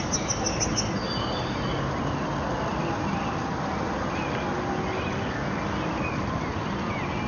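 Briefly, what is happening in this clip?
Outdoor ambience: small birds chirping over a steady distant hum.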